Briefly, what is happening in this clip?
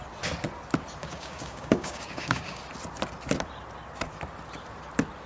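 Goat kids' hooves knocking and scuffing on the wooden plank and felt-covered roof of a small playhouse as they jump and shove each other, in irregular taps and thuds.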